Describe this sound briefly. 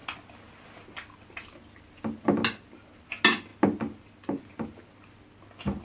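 Close-miked eating sounds: wet chewing and lip-smacking with scattered short clicks and taps, coming in a few denser clusters.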